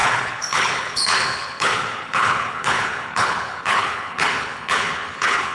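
Two basketballs being dribbled on a hardwood gym floor, a steady rhythm of just under two bounces a second, each bounce echoing in the hall. A brief high-pitched squeak comes about half a second in.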